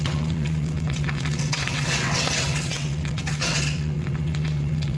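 Steady low hum of a washing machine running a wash cycle. A rushing noise swells from about two seconds in to about four, with scattered light clicks.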